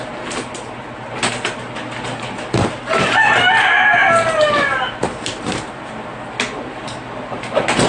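A rooster crows once, a call of about two seconds that falls in pitch at its end. Behind it are scattered clicks and rustles as packing tape is worked off a cardboard box.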